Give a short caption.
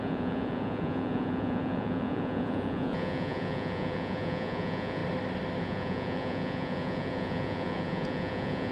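Steady drone of aircraft engine noise with a held hum.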